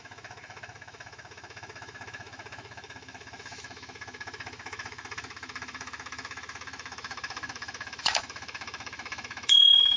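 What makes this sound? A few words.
tractor engine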